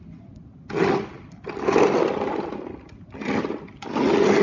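Remote-control toy stunt car's small electric motors whirring in four short bursts, each a second or less, as it is driven in spurts across a wooden floor.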